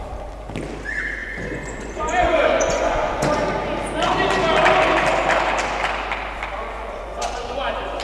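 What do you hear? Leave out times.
A futsal ball being kicked and bouncing on a wooden parquet floor, echoing in a large hall, with players calling out to each other on the court.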